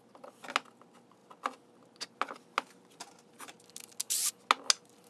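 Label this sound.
hand file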